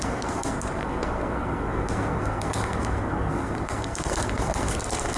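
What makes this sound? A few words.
paper wrapper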